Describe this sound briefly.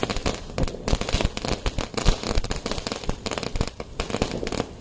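Fireworks crackling densely and without a break, with handheld sparklers burning and throwing sparks.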